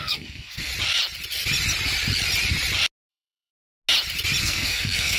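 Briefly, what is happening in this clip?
A colony of common terns calling over and around the listener, a dense chorus of harsh, high, grating calls with a few louder ones close by: alarm calls of terns mobbing an intruder in their colony.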